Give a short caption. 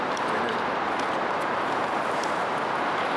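Low, steady city traffic rumble.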